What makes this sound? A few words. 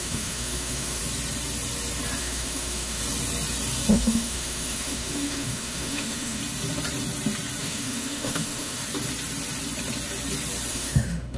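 faucet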